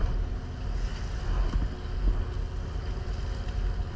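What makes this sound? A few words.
fishing boat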